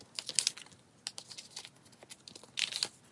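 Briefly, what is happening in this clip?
Plastic binder sleeve pages crinkling and rustling as photocards are slid in and out of their pockets, in short scattered rustles, a few louder than the rest.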